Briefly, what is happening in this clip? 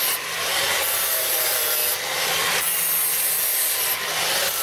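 Angle grinder with an abrasive disc sharpening the steel knife sections of a sickle-bar mower's cutter bar, one tooth at a time.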